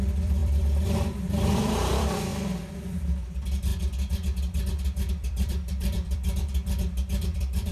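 Car engine revving loudly, then settling into a fast, even pulsing run about three and a half seconds in.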